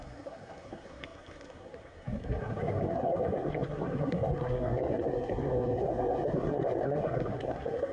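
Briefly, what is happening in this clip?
Scuba regulator exhaust bubbles gurgling underwater as a diver breathes out, in three long bursts.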